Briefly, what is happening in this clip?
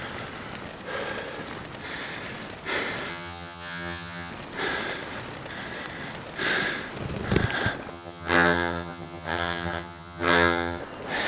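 A loud, steady rush of noise that starts and stops abruptly.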